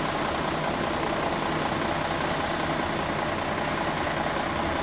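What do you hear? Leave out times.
Gotha T2-62 tram rolling slowly over curved track and points.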